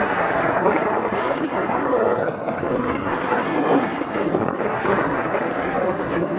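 Steady rushing noise of wind buffeting the camera microphone while skiing downhill, mixed with skis sliding over packed snow.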